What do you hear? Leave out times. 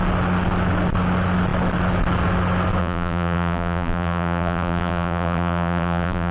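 John Deere 7710's 8.1-litre six-cylinder diesel engine running under heavy load, pulling a deep single-furrow plough through the soil.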